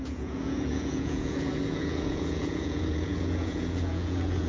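A Detroit Diesel 12.7-litre inline-six (Series 60) in an International cabover truck, pulling steadily, heard from inside the cab. It is a steady low drone that grows a little louder toward the end.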